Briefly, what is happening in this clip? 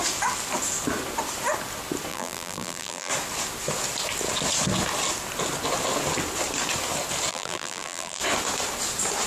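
Three-week-old puppies squirming and playing, with faint squeaks and whimpers over scattered scratching and shuffling on soft bedding.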